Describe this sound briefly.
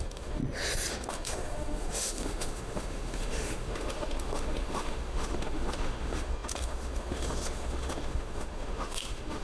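Close-miked chewing and biting of soft boiled dumplings, with many small mouth clicks throughout.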